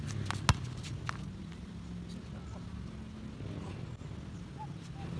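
A basketball bouncing a few times on a concrete court, sharp irregular knocks with the loudest about half a second in, over a steady low background rumble.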